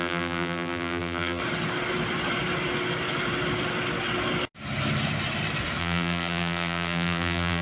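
Steady low background rumble with a faint hum, dropping out for an instant about halfway through where the recording is cut.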